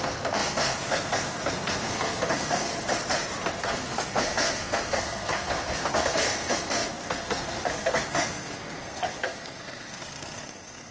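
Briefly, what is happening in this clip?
Freight-train boxcars rolling past close by, their wheels clattering over the rails in rapid clicks and knocks.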